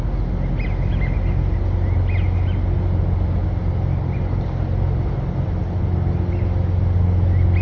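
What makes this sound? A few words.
foghorn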